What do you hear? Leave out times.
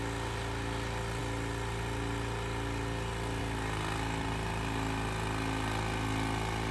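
Vintage John Deere 440 crawler dozer's engine running steadily under load while it pushes soil with its blade.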